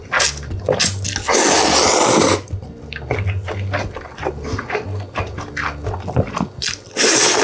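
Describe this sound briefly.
Close-up slurping of bibimmyeon noodles.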